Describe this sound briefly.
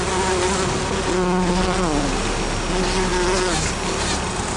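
Bees buzzing as they forage on flowering lavender, with several passing close, their buzz swelling and bending in pitch as they fly by.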